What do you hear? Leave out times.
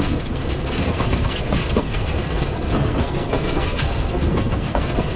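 Narrow-gauge Talyllyn Railway train running steadily, its wheels rumbling and clattering over the rails without a break.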